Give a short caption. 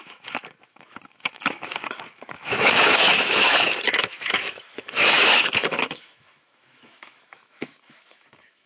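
Handling noise.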